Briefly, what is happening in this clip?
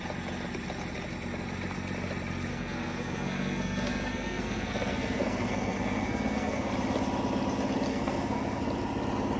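Diesel semi truck engine running as the rig pulls a step-deck trailer slowly past.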